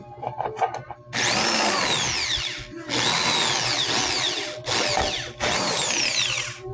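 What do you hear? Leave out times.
Corded electric drill with a twist bit boring through a thin plastic bottle, run in four trigger bursts with the motor speeding up and winding down each time; the third burst is very short.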